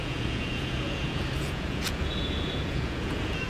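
Steady low rumble of distant city traffic, with a couple of light clicks from cardboard and paper packaging being handled about halfway through.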